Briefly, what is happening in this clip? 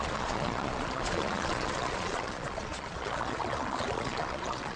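Fast-flowing river water rushing over shallow rapids: a steady hiss of running water.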